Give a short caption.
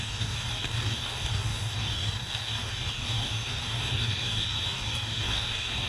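Touring motorcycle running at road speed, a steady engine drone under constant wind rush at the mounted camera.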